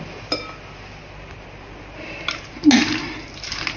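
A fork clinks on a ceramic plate: a small ringing clink about half a second in and a louder knock near three seconds in, followed by light scraping as the potato salad is stirred.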